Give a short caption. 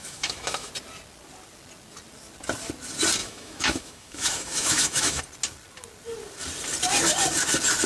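A bristle brush sweeping dust off an LCD monitor's power supply circuit board, in a series of short, irregular brushing strokes.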